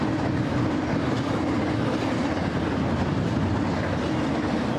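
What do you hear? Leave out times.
Double-stack intermodal freight train cars rolling past: a steady noise of steel wheels on the rails, with no breaks or changes.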